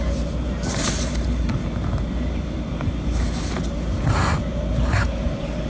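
Embroidery needle and thread being pulled through cloth stretched in an embroidery hoop: a few short rasps, the sharpest about three and a half seconds in with a light knock, over a steady low hum.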